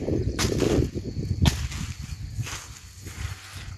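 Machete chopping banana leaves: three sharp strikes about a second apart, with the leaves rustling in between.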